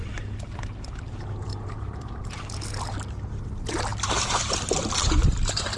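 Water splashing and sloshing over a steady low hum, becoming louder and busier about three and a half seconds in, then cutting off abruptly.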